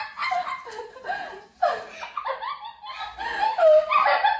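Girls giggling and laughing in short broken bursts.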